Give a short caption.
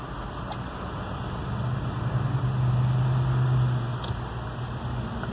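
Car engine and cabin noise from inside a car pulling away: a steady low rumble.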